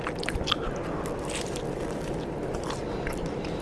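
A person chewing a mouthful of sandwich right at the microphones: soft, fairly quiet chewing with scattered small wet clicks.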